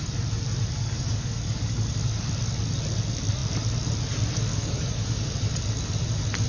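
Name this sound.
vehicle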